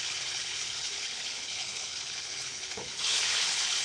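Balls of sabudana (tapioca) and potato batter deep-frying in hot oil, a steady sizzle. The sizzle swells louder about three seconds in as a second ball goes into the oil.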